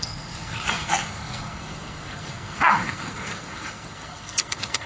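Siberian husky puppy giving one loud, short yelp that falls steeply in pitch, about three seconds in, with a couple of fainter, shorter calls about a second in.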